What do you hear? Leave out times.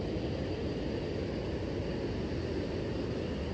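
Steady outdoor rushing noise with no distinct events and no rhythm.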